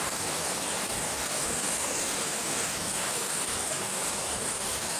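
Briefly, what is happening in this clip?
Floodwater rushing over a submerged road and pouring down its edge in a torrent: a steady, loud rush of water.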